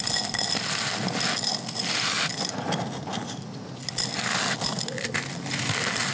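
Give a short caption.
Dry, dusty clay soil crumbled in the hand.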